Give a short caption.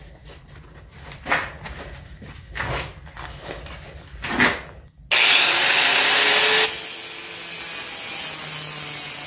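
Angle grinder with a thin disc scoring 16 gauge mild steel sheet along scribed bend lines, thinning the metal so it will fold on the brake.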